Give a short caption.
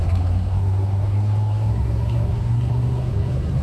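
1976 Ford F-250 pickup's engine heard from inside the cab while driving.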